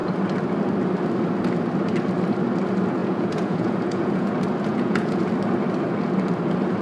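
Cajun-spiced chicken breasts sizzling in hot oil in a nonstick frying pan, a steady sizzle with scattered small pops.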